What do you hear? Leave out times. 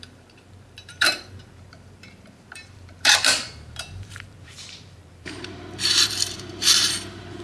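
Steel parts of a Mauser C96 pistol being handled and fitted together during reassembly: scattered small metallic clicks, scrapes and slides.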